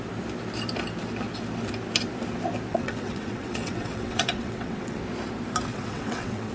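Scattered light clicks and taps of small hard objects being handled, about half a dozen spread over several seconds, over a faint steady hum.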